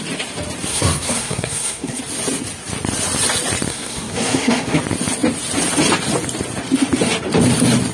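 Dry straw rustling and crackling as a doe rabbit roots through it and gathers mouthfuls, building her nest before giving birth; loudest about seven and a half seconds in.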